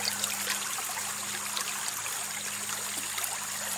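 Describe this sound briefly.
Shallow stream riffle running over rocks: a steady rush of water with scattered small clicks, close to the water's surface, over a faint steady low hum.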